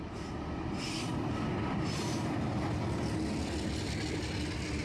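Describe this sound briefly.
Heritage train passing.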